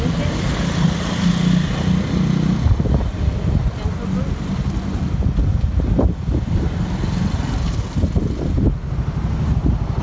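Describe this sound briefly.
Town street noise: a motor vehicle engine running nearby with a steady low hum, a few short knocks, and voices in the background.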